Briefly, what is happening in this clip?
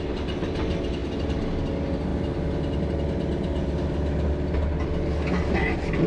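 Mini excavator's diesel engine running steadily under load as it works, with several sharp clanks and scrapes of the steel bucket against broken concrete slab.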